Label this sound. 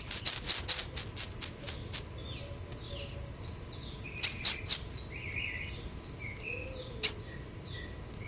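bird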